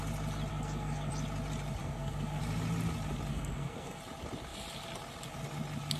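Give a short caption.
An engine running at a steady speed.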